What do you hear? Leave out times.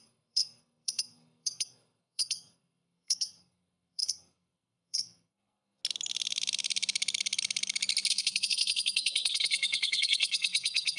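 Lovebird calling.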